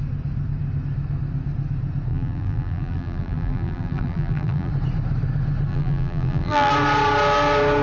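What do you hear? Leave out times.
Diesel locomotive approaching with a steady low engine drone.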